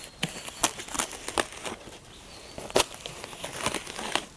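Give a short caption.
Birch bark being pried and peeled away from the trunk, with a run of dry crackling, snapping and rustling as the sheet comes loose and is worked around the tree.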